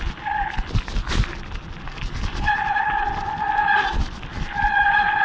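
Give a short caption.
Bicycle disc brakes squealing with a high, steady tone in repeated spells as the rider brakes on a gravel descent.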